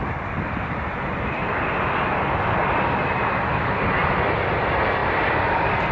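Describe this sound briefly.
Airbus A380 on final approach with gear down, its four jet engines running at approach thrust as it passes low and close.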